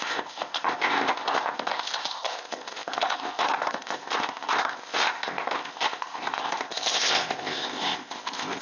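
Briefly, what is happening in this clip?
A toy's blister-card packaging being opened by hand: the stiff clear plastic blister crinkling and crackling and the cardboard backing being pulled and torn, in irregular bouts with short pauses.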